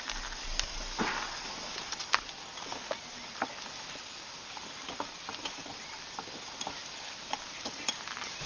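Manual wheelchair rolling over a concrete path, making scattered light clicks and rattles at irregular intervals. A faint steady high whine runs behind it and stops shortly before the end.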